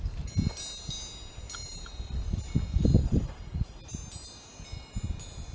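Wind chimes ringing, several clear high tones struck again every second or so and dying away slowly, over gusts of wind rumbling on the microphone.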